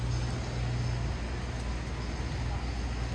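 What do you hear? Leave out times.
City street ambience in the rain: steady rain hiss over the rumble of traffic, with a steady low hum throughout.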